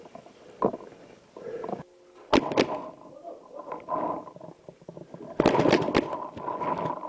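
Paintball marker shots: two sharp cracks close together about two and a half seconds in, then a quick string of several more about five and a half seconds in, with voices in between.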